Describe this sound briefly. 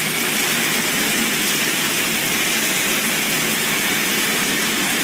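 N-scale model train rolling along the layout's track: a steady, rain-like rushing whir of wheels and motor that fades slightly as the train moves off.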